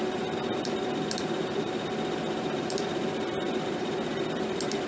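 Computer mouse clicking: a single click and then three quick pairs like double-clicks, over a faint steady hum and hiss.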